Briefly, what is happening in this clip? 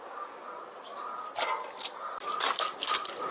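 Raw beef tripe pieces being handled by hand.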